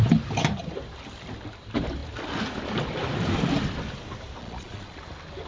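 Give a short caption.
Water sloshing and slapping against a small boat's hull in choppy sea, with wind, in uneven surges.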